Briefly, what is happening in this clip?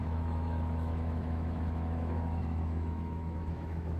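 Mazda 13B two-rotor rotary aircraft engine and propeller running steadily at about 2,400 rpm, heard from inside the cockpit.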